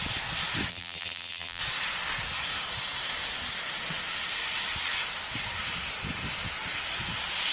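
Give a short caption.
GWR 'Large Prairie' 2-6-2T two-cylinder steam tank engine working along, with a steady hiss of steam and uneven low exhaust beats, the sound slowly fading as it draws away.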